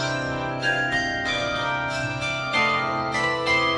Bruxelles, Belgique - Brussels carillon
Gilles Lerouge, playing at the Brussels carillon on the Christmas Day. He's a player coming from Saint-Amand les Eaux in France.
Big thanks to Pierre Capelle and Thibaut Boudart welcoming me in the tower.